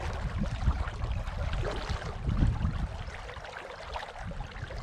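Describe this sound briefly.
Rushing water of the Dunajec river.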